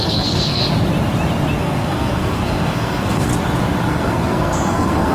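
Outdoor ambience: a steady low background rumble with a few faint high bird chirps, at the start, around four and a half seconds in and near the end.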